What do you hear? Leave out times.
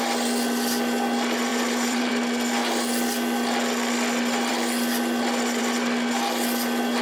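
Drill press running with a steady hum while its bit bores holes through layered plywood.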